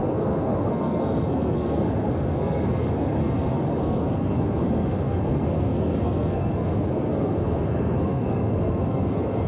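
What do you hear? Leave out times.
Electric RC airplane in flight: a thin motor-and-propeller whine that drifts slowly in pitch, under a steady rushing noise.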